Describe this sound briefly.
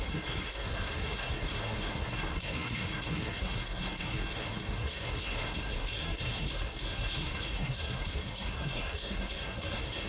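Freight train of tank cars and covered hoppers rolling past: a steady low rumble of wheels on rail. Over it, a grade-crossing bell rings in a rapid, even repeat.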